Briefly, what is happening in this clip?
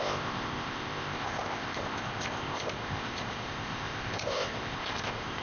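Light clicks and clinks of an oil lantern's glass globe and metal frame being handled as the globe is lifted out, a dozen or so scattered through, over a steady background hiss.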